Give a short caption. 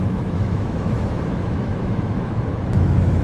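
Road traffic on a snow-covered highway: engines and tyres on the snowy road as a steady noise.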